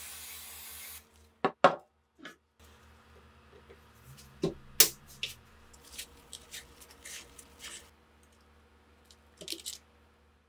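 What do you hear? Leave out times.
WD-40 aerosol can spraying onto rusty metal: a run of short squirts.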